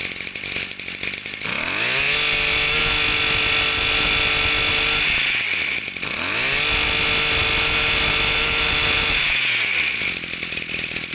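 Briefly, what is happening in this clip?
Small two-stroke brushcutter engine.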